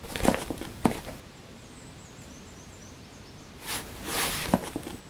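Hands handling objects in a wooden chest and lifting out a plastic first-aid case: a short rustle and a light knock in the first second, then a longer rustle with a knock near the end.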